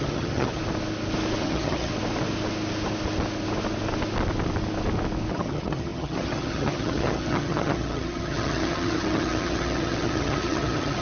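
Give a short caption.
Tow boat's engine running steadily at towing speed, a constant drone under a rush of wind on the microphone.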